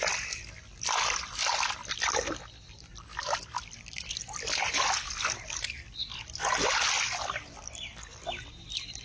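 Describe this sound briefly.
Shallow muddy water splashing and sloshing in irregular bursts as hands thrash in it to catch carp.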